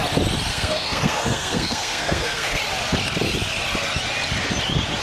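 Small nitro glow engines of several 1/8-scale RC racing cars, Kyosho ST-RR Evo truggy among them, screaming at high revs. The high-pitched whine rises and falls as the drivers work the throttle through the jumps and corners.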